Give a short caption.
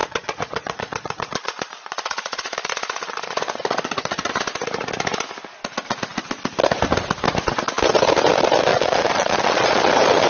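Fireworks display's closing barrage.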